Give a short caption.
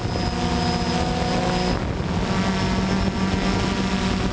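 DJI Phantom quadcopter's motors and propellers whining in flight, heard from the camera on board, with a pitch that shifts now and then. Wind buffets the microphone.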